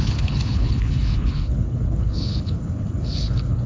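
Low rumble of wind and handling noise on a chest-mounted action camera's microphone, with a few faint, short high-pitched chirps in the second half.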